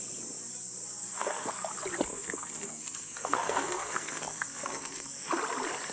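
Water sloshing and splashing around a float tube in three short bursts about two seconds apart, over a steady high drone of insects.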